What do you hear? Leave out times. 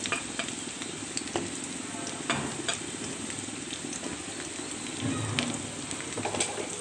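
Sliced onions and garlic sizzling steadily in hot oil in a wok, with scattered small pops and crackles.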